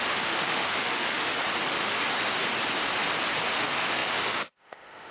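Waterfall rushing in a loud, even hiss that cuts off abruptly about four and a half seconds in; a fainter steady hiss then fades up.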